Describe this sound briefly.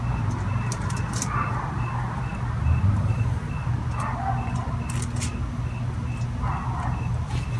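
Soft rustling and light taps of a plastic pickguard being laid and pressed onto adhesive-sprayed aluminum foil over cardboard, against a steady low hum.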